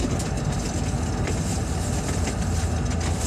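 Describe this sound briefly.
Car engine idling steadily, heard from inside the cabin as a low rumble, with a few faint knocks as someone moves about in the back seat.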